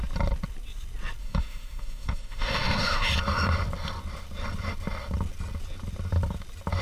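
Rubbing and handling noise on a handheld camera's microphone over a steady low rumble, with scattered knocks and clicks and a louder rush of noise about three seconds in.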